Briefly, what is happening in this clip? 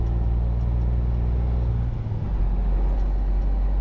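Engine of a heavy truck carrying about 12 tonnes, heard from inside the cab as it drives off. The low drone changes pitch several times.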